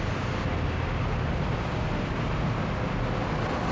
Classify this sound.
Sound effects > Human sounds and actions